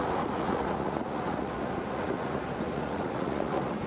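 Steady rushing noise of wind and road noise heard from inside a moving car driving through a storm.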